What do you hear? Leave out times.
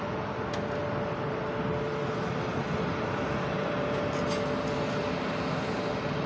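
Steady machinery hum of an industrial site, an even drone with two held mid-pitched tones.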